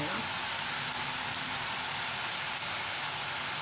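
Karasev dough strands deep-frying in hot oil: a steady sizzle with an occasional faint crackle.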